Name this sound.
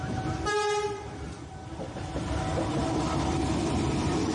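locomotive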